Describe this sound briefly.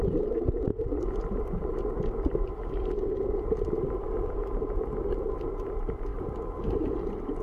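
Muffled underwater noise from a camera submerged in its housing, a steady dull rushing with a low rumble.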